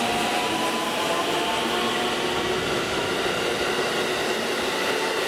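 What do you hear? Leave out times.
JR West electric commuter train pulling out alongside the platform: its motor whine climbs slowly in pitch as it gathers speed, over running noise from the wheels.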